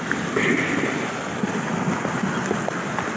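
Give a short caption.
Heavy rain and rushing floodwater, a loud, steady noise with its weight low down.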